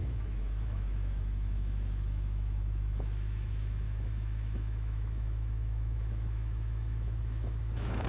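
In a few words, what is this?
car engine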